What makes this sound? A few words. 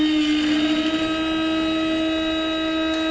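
milling machine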